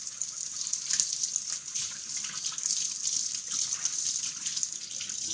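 Kitchen tap running into a stainless steel sink while hands are rinsed under the stream. The water shuts off suddenly near the end.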